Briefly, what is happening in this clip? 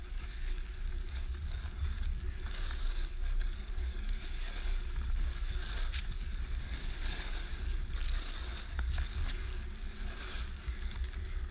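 Steady low wind noise buffeting a GoPro microphone on a pole during a snowboard run downhill, over the hiss and scrape of the snowboard sliding over packed snow, with occasional sharp knocks.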